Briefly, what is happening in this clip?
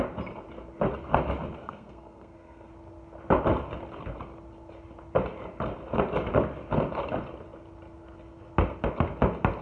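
Boxing gloves punching a hanging heavy bag.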